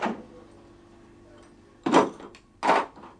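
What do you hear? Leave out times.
An apartment front door opening and closing, with footsteps.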